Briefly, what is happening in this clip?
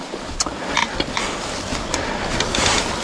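Mountain bike riding over a rough, rocky trail.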